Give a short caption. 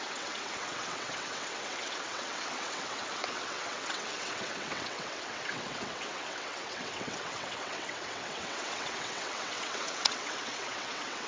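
Steady hiss of water.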